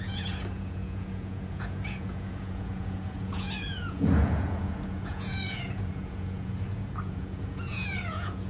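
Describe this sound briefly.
Very young kitten mewing over and over in distress during its first bath.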